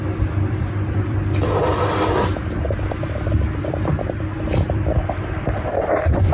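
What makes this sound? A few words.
cat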